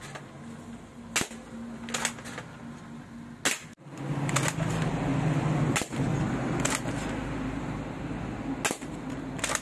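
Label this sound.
gunshot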